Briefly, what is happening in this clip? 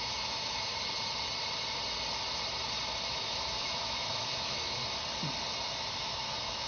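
Finetech Fineplacer Core BGA rework station blowing its process gas while it runs a soldering temperature profile.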